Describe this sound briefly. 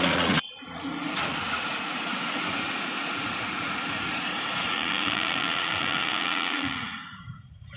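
Heavy diesel machinery running: a JCB hydraulic excavator working while it loads a tipper truck, with the truck's engine running alongside.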